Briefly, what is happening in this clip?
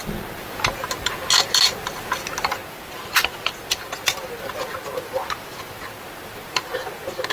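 Sharp clicks and taps of small circuit-board and plastic parts being handled and set into a router's housing.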